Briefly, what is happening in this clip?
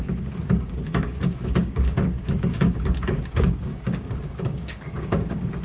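Spare-tire hoist under a 2009–2014 Ford F-150 being cranked up with the jack rod: continuous rapid clicking and rattling from the winch and rod over a low rumble, as the steel cable is wound back in.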